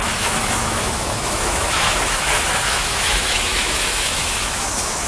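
Water spraying from a garden hose's pistol-grip nozzle onto a car's paint and the pavement: a steady hiss of spray rinsing soap off the car.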